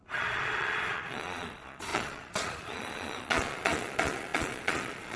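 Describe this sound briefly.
Automatic canvas stretching and stapling machine running a cycle.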